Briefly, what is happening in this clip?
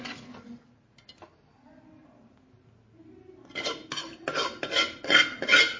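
A metal spoon scraping and clinking against the inside of a metal pot as the remaining chicken korma is scooped out.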